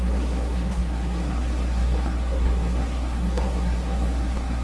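Steady electrical mains hum, with three faint clicks.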